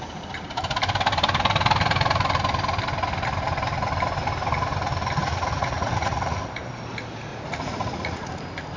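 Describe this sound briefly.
Heritage diesel train engine running.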